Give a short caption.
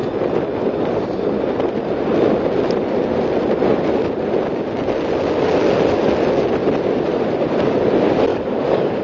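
Wind rushing over the microphone with tyre noise from a bicycle rolling along a paved street.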